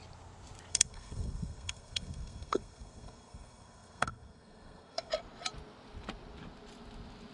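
An opened can of condensed cream of chicken soup handled and tipped over a plastic mixing bowl until the soup drops out in one lump: handling noise and a scatter of sharp taps and clicks of the metal can against the bowl.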